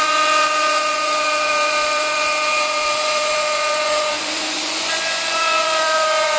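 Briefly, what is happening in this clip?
Plunge router motor running steadily with a high whine while cutting a rebate along the edge of a pine board.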